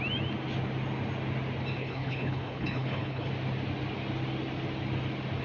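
A steady, low engine-like hum running without change, with a few short bird chirps over it.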